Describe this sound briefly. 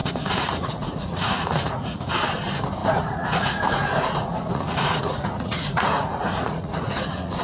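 Chunks of dry red dirt crushed and crumbled by hand in a plastic tub: a steady run of gritty crackles and crunches as lumps break and powder sifts down.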